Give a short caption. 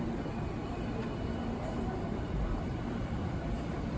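A Toei Mita Line electric train pulling into a station.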